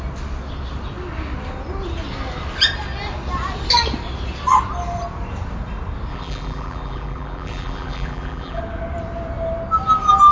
Grugapark, Virchowstr. 167 a, Essen, Deutschland - essen, gruga park, parrot aviary
Inside the Gruga Park at the birdcages. The sounds of parrots in their aviary plus the voice and bird sound imitation of a visitor.
Im Gruga Park an den Vogelkäfigen. Der Klang von Papageienstimmen in ihren Volieren und die Stimme eines Besuchers der Vogelstimmen nachahmt.
Projekt - Stadtklang//: Hörorte - topographic field recordings and social ambiences
Essen, Germany, 9 April 2014